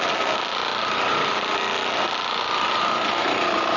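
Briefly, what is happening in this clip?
Percussion massage gun running continuously, a steady motorised buzz with an even whining hum.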